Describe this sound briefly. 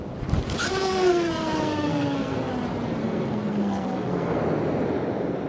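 Waves breaking and washing on a shingle beach, with wind on the microphone.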